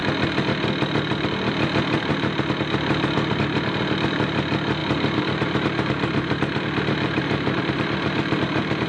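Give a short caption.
Suzuki RC two-stroke single-cylinder engine idling steadily.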